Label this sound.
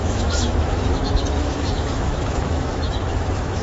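rain and birds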